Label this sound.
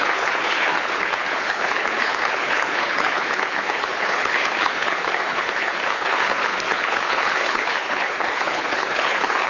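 audience applause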